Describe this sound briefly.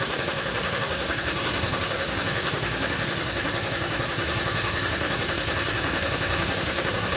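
A body-straightening rig's pump runs loudly with a fast, steady chatter as it pulls out the crumpled rear of a car body.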